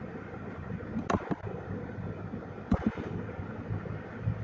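Two sharp clicks, about a second and a half apart, the second louder, over faint room noise.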